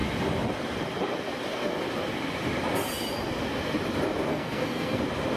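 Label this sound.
freight train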